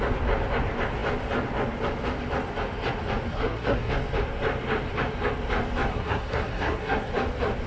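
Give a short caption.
Steam locomotive BLJ 5 Thor hauling its train shortly after leaving a station: a steady, rapid run of exhaust beats over hissing steam.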